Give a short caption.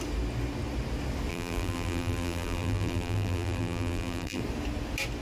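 A steady low hum with a few short, sharp clicks over it.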